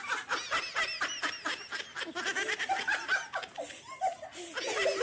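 Several people laughing loudly together, women and children, in quick repeated ha-ha pulses that ease off about four seconds in and pick up again near the end.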